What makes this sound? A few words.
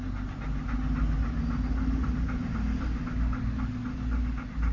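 dog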